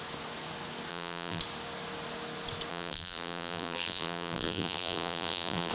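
Plastic shrink wrap on a sealed trading-card hobby box being slit with a cutting tool and torn off, in a run of short crinkling rips starting about three seconds in.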